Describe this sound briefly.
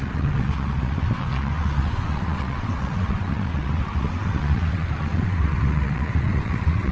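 Steady low motor-vehicle rumble.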